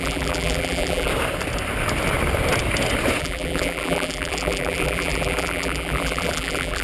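Mountain bike riding over snow-covered rocky singletrack: a steady crackling rush of tyres crunching through snow and the bike rattling over rocks, with many small clicks.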